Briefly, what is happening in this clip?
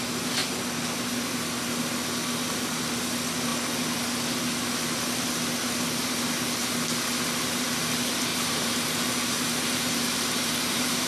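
Food sizzling in a granite-coated frying pan on a gas stove: a steady sizzle that grows a little louder, with a few scattered pops and crackles, over a steady low hum.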